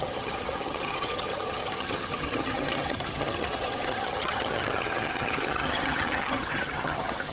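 Small electric motor and gears of a GN15 model mine locomotive running with a faint, steady mechanical whirr. Two sharp clicks come through, about halfway and again near the end.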